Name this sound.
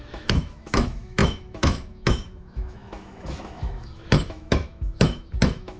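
hammer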